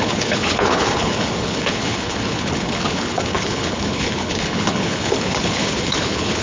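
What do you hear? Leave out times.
Burning Christmas tree, the dry conifer fully ablaze: a steady rush of flame with sharp cracks and pops from the needles and branches at irregular intervals. The loudest cluster of cracks.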